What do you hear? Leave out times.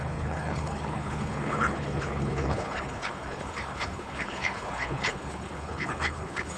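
Domestic ducks, Welsh Harlequins and Anconas, giving short, scattered quacks while foraging on weeds.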